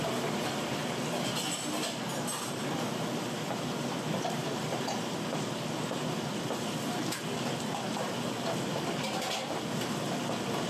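Food deep-frying in hot oil: a steady crackling sizzle, with a few short metal clinks scattered through it.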